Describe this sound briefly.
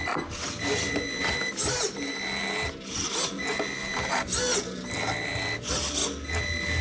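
Traxxas TRX-4M micro crawler's small electric motor and gears whining in short, repeated throttle bursts as it crawls over rock.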